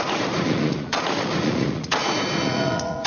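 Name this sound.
pistol gunfire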